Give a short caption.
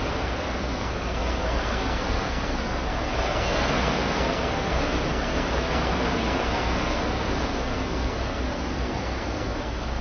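Wind on the microphone over the sound of waves: a steady hiss with a low rumble underneath.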